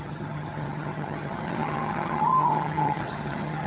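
A bird calling in short notes that rise and fall, a faint one a little under two seconds in and a clearer one about two and a half seconds in, over a faint steady low background.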